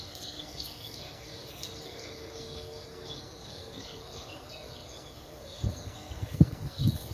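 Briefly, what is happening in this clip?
Birds singing and chirping against a steady outdoor background, with a few low rumbles.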